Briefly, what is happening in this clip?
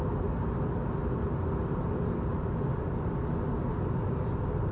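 Steady in-flight cabin noise of an Airbus A320: an even rush of airflow and engine hum, with a few faint ticks.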